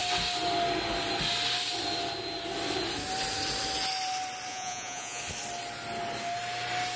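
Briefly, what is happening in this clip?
Shark Pro handheld vacuum running with its crevice tool on a dry bathtub surface: a steady motor whine over rushing air.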